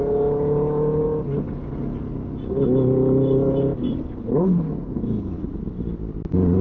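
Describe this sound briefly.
Benelli 600i's inline-four engine revving through a loud exhaust while riding, the revs climbing and dropping again and again.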